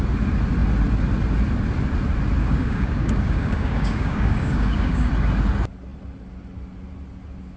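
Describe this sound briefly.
Loud, steady wind and road noise inside a car moving at highway speed, heaviest in the low rumble.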